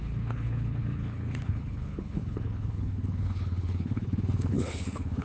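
Small-block Chevy V8 in a 1971 Chevy Nova idling steadily, with an even pulsing beat in its low exhaust note.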